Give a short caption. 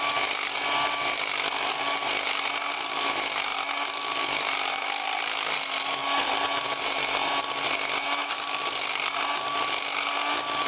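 Electric food mixer running steadily with a whine, its beaters whisking a liquid drink in a bowl.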